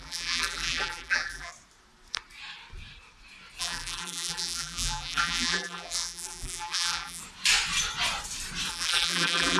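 A Parson Russell terrier excited by disco light spots, yapping and whimpering in short bursts, with its loudest outburst near the end. A single sharp click comes about two seconds in.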